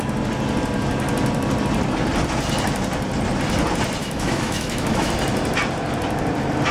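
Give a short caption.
Inside a moving Mercedes-Benz Citaro single-deck bus: the engine runs steadily under the floor, while the body and fittings knock and rattle over a bumpy road.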